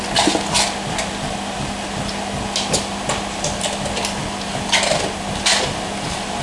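Bernese mountain dog on a tiled floor eating dropped toast: irregular light clicks of its claws on the tiles as it shifts about, mixed with the crunch of toast being picked up and chewed.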